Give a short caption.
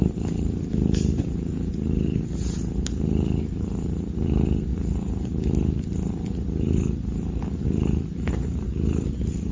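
Cat purring.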